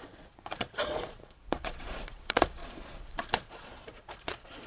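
Large scissors snipping across a clear corrugated plastic roofing panel: a series of irregular sharp snaps as the blades crack through the plastic, with the sheet rustling as it flexes between cuts.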